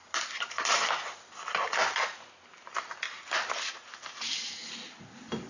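A clear plastic meat tray and its wrap being handled on a kitchen counter: a series of short, sharp crinkles and clatters, loudest about a half and one and a half seconds in.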